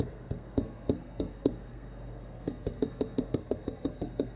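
Finger tapping on the metal body of an ASUS ROG Spotlight logo projector, giving sharp metallic clicks: about six spaced taps, then after a short pause a quicker run of about a dozen. The taps show the housing is solid metal, not plastic.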